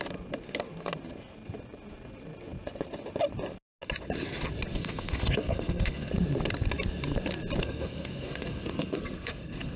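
Handling noise of a handheld phone swung about while walking: rustling, irregular knocks and footsteps. The sound cuts out completely for a moment about four seconds in, then comes back louder and busier.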